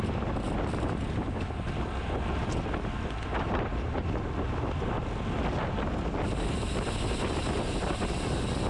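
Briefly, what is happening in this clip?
Wind buffeting the microphone of a camera on a racing bicycle at speed, a steady rushing noise.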